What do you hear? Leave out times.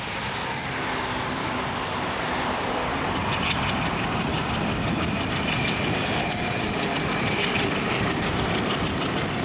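ALCO diesel locomotive working under power as it hauls a passenger train past, its engine chugging and its wheels clattering over the rail joints.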